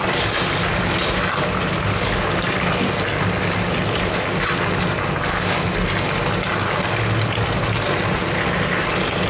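Braised tofu skin and black fungus sizzling and bubbling in their gravy in a stainless steel pan over medium-high heat, while a spatula stirs them. The sound is a low, steady sizzle with scattered small pops and scrapes.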